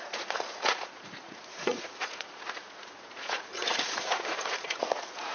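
Irregular rustling, scraping and light knocks of a chicken-wire cover being worked loose and lifted off a garden bed.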